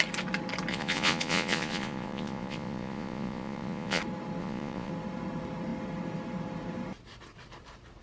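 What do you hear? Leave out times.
Food being handled and set into a ceramic bowl: scattered soft clicks and taps.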